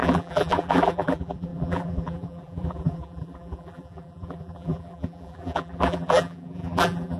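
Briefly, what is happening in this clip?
Skateboard wheels rolling on concrete.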